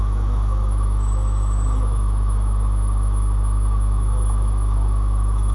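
Steady low electrical hum with a thin, constant high-pitched whine above it, and a second high tone that comes in briefly about half a second in: the background noise of the recording setup, with no voice.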